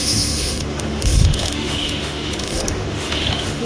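Spinning reel being cranked to wind in a hooked fish, with a low steady hum underneath.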